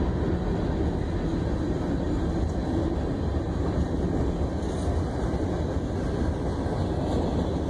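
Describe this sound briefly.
Freight cars of a passing BNSF train (covered hoppers, boxcars and tank cars) rolling by at steady speed: a continuous rumble of steel wheels on rail, with a few faint clicks.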